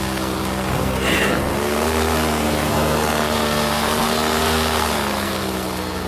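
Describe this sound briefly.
Paramotor engine and propeller running steadily in flight.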